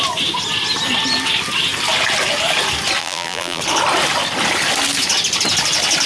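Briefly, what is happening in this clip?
Water trickling and splashing as plastic baskets are dipped into a concrete tank and lifted out dripping, with birds chirping.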